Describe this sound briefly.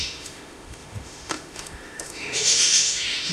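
Utility knife trimming a plastic part: a quick run of short scraping cuts and taps.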